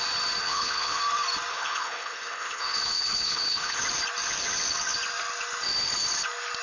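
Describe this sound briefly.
Band saw with a 1/4-inch, 6 TPI blade cutting curves through a 2x4, over a steady high whine.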